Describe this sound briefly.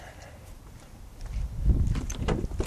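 Footsteps and soft clicks.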